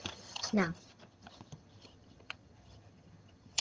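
Sheets of paper and a plastic DVD case being handled: a rustle of paper in the first second, then a few separate small clicks.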